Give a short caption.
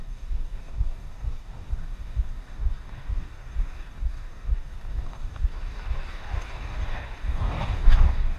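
Small waves lapping and gurgling against a rocky shoreline.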